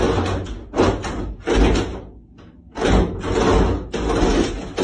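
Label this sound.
door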